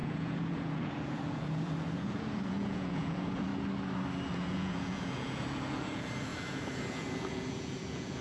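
Battery-powered electric motor and propeller of a small foamboard radio-controlled plane flying overhead: a steady drone whose pitch wavers slightly, growing a little fainter toward the end as the plane flies off.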